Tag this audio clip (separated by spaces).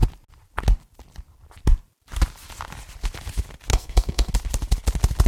Foley handling-noise onesoundperday2018 wallet